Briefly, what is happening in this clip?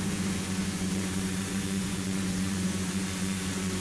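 Hexacopter's electric motors and propellers humming steadily while it hovers, heard from the camera on board.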